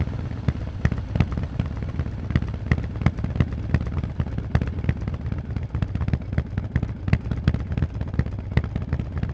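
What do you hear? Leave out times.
Harley-Davidson Forty-Eight's 1200 cc air-cooled V-twin, through loud Vance & Hines exhausts, running at a steady speed.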